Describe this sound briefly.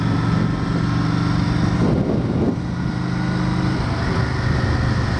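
Honda Shadow 750's V-twin engine running while riding.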